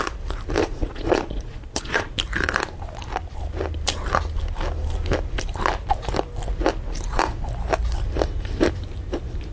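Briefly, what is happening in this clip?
Hard, chalk-like white sticks being bitten and chewed right at a close microphone: a continuous run of sharp, dry, irregular crunches.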